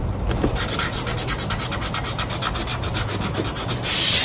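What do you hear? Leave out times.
Felt-tip marker scribbling back and forth on paper, colouring in, in spells of rapid strokes.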